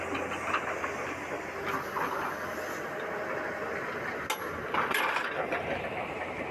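Tata Hitachi hydraulic excavator running under work, with a few sharp metallic clanks from the bucket and its linkage about four to five seconds in as the bucket swings back down.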